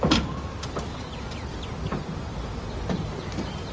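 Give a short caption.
Birds chirping over a faint low hum, with a few scattered knocks and rustles.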